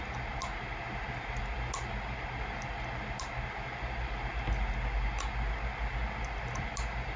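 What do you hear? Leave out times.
Computer mouse button clicking.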